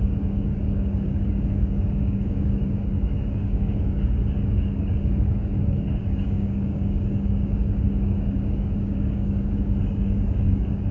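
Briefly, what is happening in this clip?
Steady low rumble of a container ship under way, with a constant machinery hum on one pitch.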